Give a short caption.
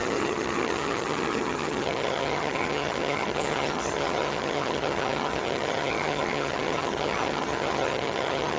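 Steady rush of running water, even and unbroken, with faint high chirps above it.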